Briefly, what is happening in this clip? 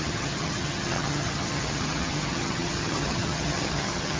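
High-pressure water jets from a Ryko Pulse touch-free car wash spraying down onto a car, a steady loud hiss of spray on the body and floor.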